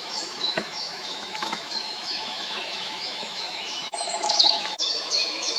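European robin singing faintly: a run of high, thin, quickly falling notes that grows louder about four seconds in.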